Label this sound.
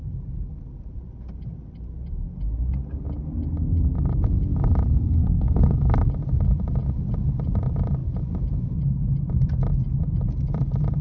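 car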